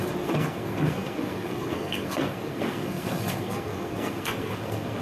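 Close-up eating sounds: chewing and lip smacks as two people eat curry, rice and vegetables with their fingers, heard as soft irregular clicks about once a second.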